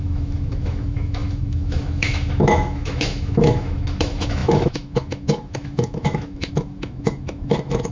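Dark chocolate snapped into pieces by hand, the pieces dropping into a ceramic bowl with small clicks. A few louder snaps come in the first half, then a quick run of small clicks.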